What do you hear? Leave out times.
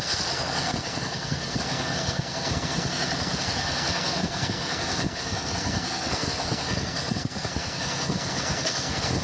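Indian Railways express train running at speed, heard from inside the coach: a loud, steady rumble of wheels on the track with a constant noise over it.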